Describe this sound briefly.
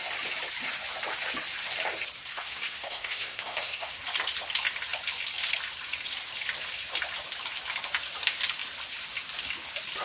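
Thin waterfall trickling and splashing onto rocks and into a shallow pool: a steady rush of water with many small drips.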